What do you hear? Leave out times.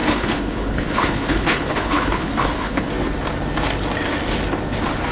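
Cloth rubbing over the back of an inked etching plate to clean it: a run of short, irregular wiping strokes.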